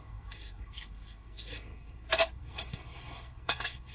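Thin metal stove flue pipe sections clinking and tapping against one another as they are handled: a string of light, separate clinks, the sharpest about halfway through with a brief ring.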